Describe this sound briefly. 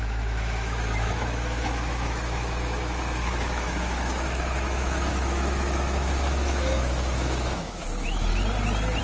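Cat 424B backhoe loader's diesel engine running steadily as the machine works soil.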